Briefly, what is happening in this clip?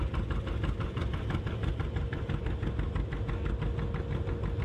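Tandem tractor engines running.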